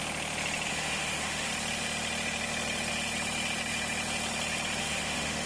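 Kubota BX24 compact tractor's three-cylinder diesel idling steadily, heard close up at the open engine bay. It is warming up just after a cold start at 28 °F without glow plugs.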